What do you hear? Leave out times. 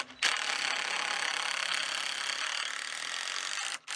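Cordless drill driving screws through a short wooden gusset block into a wooden frame: several short runs.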